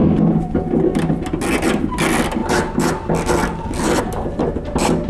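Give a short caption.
Hand ratchet loosening 8 mm bolts, its pawl clicking in a rapid rasping run on each back-stroke.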